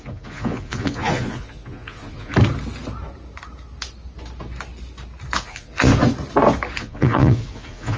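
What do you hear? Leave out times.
Handling noise from a plastic van door trim panel being worked on a wooden table: scattered knocks and thunks with rustling in between.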